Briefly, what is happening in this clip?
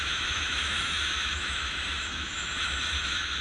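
Motorcycle riding at speed: steady engine and road noise mixed with wind buffeting on a bike-mounted camera.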